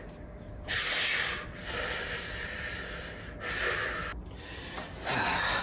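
A man breathing heavily through his nose: a short hissing breath, a long one, then another short one near the end.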